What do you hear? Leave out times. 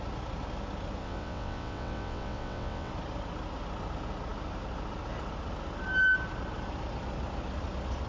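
Road traffic stopped at a red light: a steady low hum of idling cars.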